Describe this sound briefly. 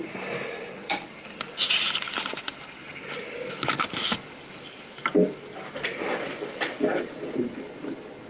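Model railway train with its rolling stock running along the track.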